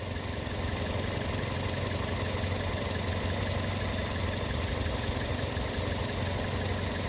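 Car engine idling steadily, just after an induced vacuum leak at the purge valve has been shut off and the fuel mixture is settling back.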